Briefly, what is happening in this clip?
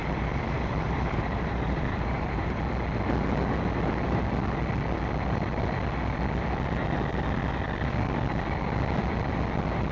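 A large car ferry's machinery running steadily: a constant low drone with a faint high whine over it.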